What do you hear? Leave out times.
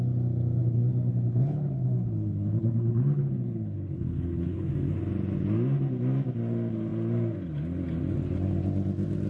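Car engines revving and accelerating in several short clips joined by abrupt cuts, their pitch rising and falling with the throttle.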